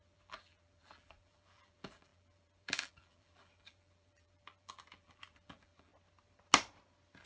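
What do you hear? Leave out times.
LEGO plastic bricks and plates clicking and tapping as they are picked off the table and pressed onto the studs of a grey baseplate.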